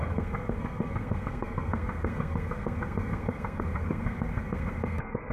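DC pulse TIG welding arc on carbon steel pipe: a steady low hum with an even, sharp tick about five times a second as the current pulses.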